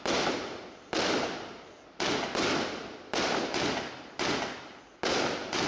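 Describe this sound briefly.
Bright Star Pandora's Box 96-shot barrage cake firing.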